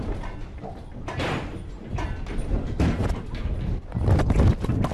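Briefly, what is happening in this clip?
Knocking and clattering in a TV news studio shaken by an earthquake, irregular throughout.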